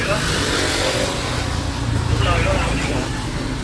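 Street traffic noise: a steady rumble of motor vehicles on the road that swells a little about two seconds in, with faint voices in the background.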